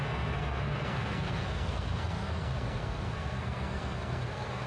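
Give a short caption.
NJ Transit city buses driving past and pulling away, their diesel engines running under steady road and traffic noise.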